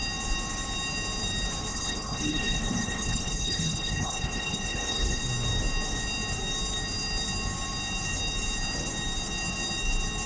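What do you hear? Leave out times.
Chamber division bells ringing steadily without a break, the signal that a division vote has been called. Faint murmur and movement sit underneath.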